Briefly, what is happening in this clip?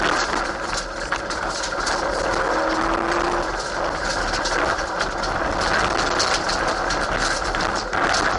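Mitsubishi Lancer Evolution VII Group A rally car's turbocharged four-cylinder engine working hard at speed on a gravel stage, heard from inside the cabin, its pitch rising and falling through gear changes.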